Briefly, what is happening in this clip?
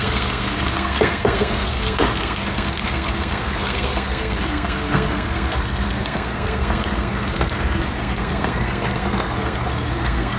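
Fish in coconut-milk sauce simmering in a skillet: a steady bubbling hiss.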